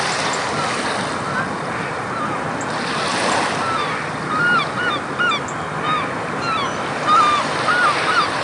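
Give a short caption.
Rough sea surging and breaking in a strong wind, rising and falling in several swells, with wind buffeting the microphone.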